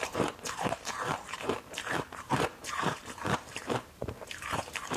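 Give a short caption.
Close-miked biting and chewing of twisted white foam-ice sticks: a continuous run of crisp crunches and crackles as the frozen foam breaks up in the mouth.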